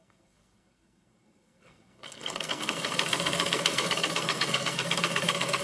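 Old black sewing machine, silent at first, then starting about one and a half seconds in and stitching fast and steadily through fabric.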